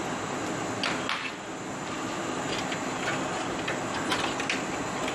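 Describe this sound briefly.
Sharp plastic clicks and taps of power-supply cable connectors being handled and pushed into place inside a computer case, about six in all.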